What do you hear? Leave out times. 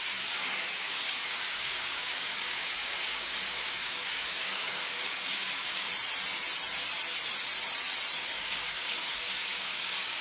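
Steady hiss of a pressurised water jet from a hand-held hose spray nozzle, playing across a gum oil print to wash the excess oil paint off its first layer.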